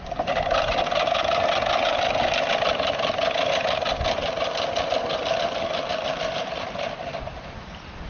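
Manual push reel lawn mower cutting grass as it is pushed: the spinning reel blades give a fast, even clatter over a steady whir. It fades near the end as the mower moves away.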